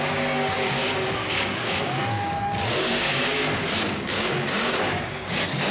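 Loud monster truck engines revving over and over, their pitch rising and falling.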